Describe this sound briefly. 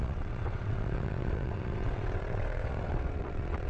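Wind buffeting an action-camera microphone on a moving Peugeot Metropolis three-wheel scooter, with its single-cylinder engine note underneath.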